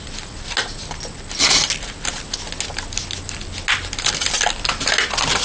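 Handling noise from a nylon gear pouch and a small sewing-kit case being folded and tucked in: soft rustling with scattered light clicks and taps. There is a sharper click about half a second in, another one about two-thirds through, and a quick run of clicks near the end.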